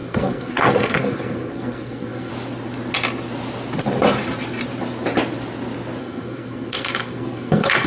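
A few sharp taps and clicks on a wooden tabletop, spaced a second or more apart, over a steady low hum. There is a quicker cluster of taps near the end as a cat lands on the table.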